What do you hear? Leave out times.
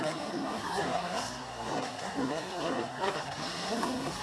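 Motocross bike engine revving hard, its pitch sweeping up again and again as it accelerates and changes gear through the corners, several rises in a row.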